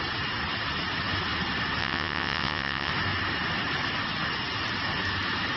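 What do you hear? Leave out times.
Automatic carton packing machine and its bottle conveyor running: a loud, steady machine noise with a constant high whine and no distinct knocks.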